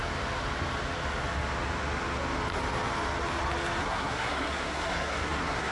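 Steady low droning background noise of a livestock barn, with a faint murmur of voices and a single click about two and a half seconds in.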